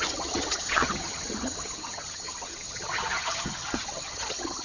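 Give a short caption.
Water splashing and sloshing as an armadillo paddles at the surface.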